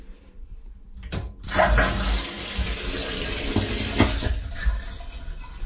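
Water running from a shower's wall spout and splashing onto a tiled floor. It comes on with a gush about two seconds in, just after a short knock, and drops to a lower level about five seconds in.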